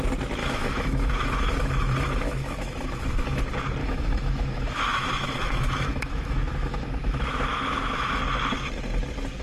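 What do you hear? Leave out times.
DN iceboat's steel runners scraping and rumbling over flat lake ice while under sail, with a hiss that swells and fades several times.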